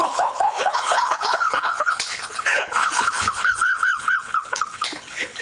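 Young men laughing in a rapid, high-pitched cackle, several short rising-and-falling bursts a second, with sharp slapping sounds mixed in.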